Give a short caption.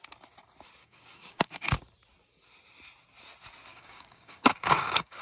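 Cardboard shipping box being opened by hand.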